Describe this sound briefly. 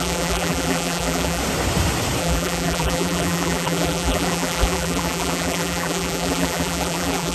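A steady, even rushing noise that holds unchanged throughout, with no distinct events.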